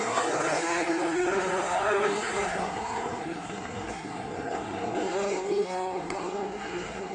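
Several racing engines running at once, revving up and down so that their pitches rise and fall, growing slightly fainter from about two and a half seconds in.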